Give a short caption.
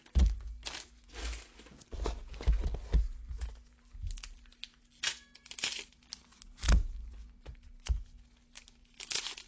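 Plastic wrap being torn and crumpled off Panini Prizm football card boxes, with foil card packs crinkling as they are handled. Several dull knocks as boxes and packs are set down on the table.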